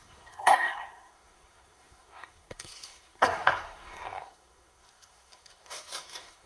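Metal kitchenware clattering: two loud clanks, about a second and nearly three and a half seconds in, each ringing briefly, then a few lighter clinks near the end.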